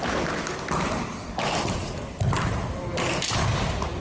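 A series of dull thumps and knocks in a large gymnasium, the heaviest two about two and three seconds in, over faint voices.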